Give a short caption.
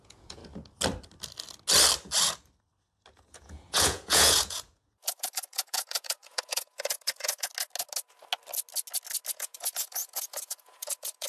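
A Ryobi cordless drill-driver run in short bursts, backing the cover bolts out of a Tuff Torq K46 hydrostatic transaxle casing.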